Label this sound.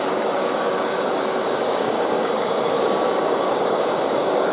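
flowing water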